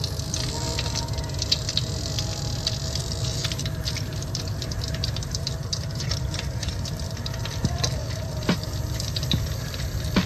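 Flour-coated chicken pieces sizzling in oil in a karahi, with scattered small pops and crackles over a steady low hum; the pieces have just gone in and are starting to fry gently over a moderate flame.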